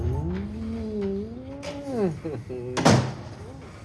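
A couple kissing, with a long humming murmur that glides up and back down, followed just after three seconds in by a short sharp noise of the front door opening.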